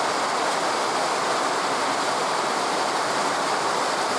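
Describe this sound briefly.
Very heavy tropical downpour.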